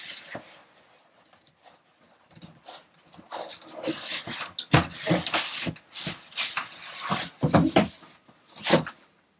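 Cardboard scraping and rustling as an outer freight carton is slid off a heavy inner cardboard box. There is a hiss of sliding cardboard at first, a short pause, then an irregular run of scuffs and bumps as the box is shifted and lifted.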